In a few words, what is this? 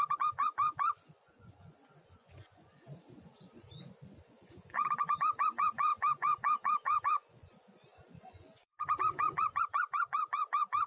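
dove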